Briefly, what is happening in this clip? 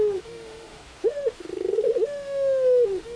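Puter pelung (domestic ringneck dove) cooing.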